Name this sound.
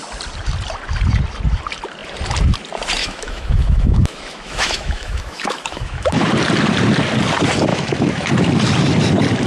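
wind and waves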